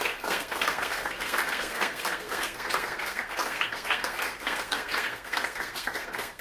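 Audience applauding: many hands clapping at once, starting abruptly.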